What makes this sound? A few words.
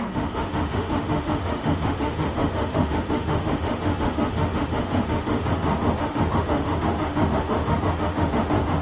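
diesel engine starter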